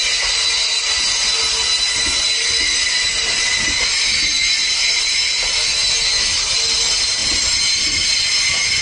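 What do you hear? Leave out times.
JR East E231-series electric train moving slowly over yard tracks, its steel wheels squealing loudly against the rails.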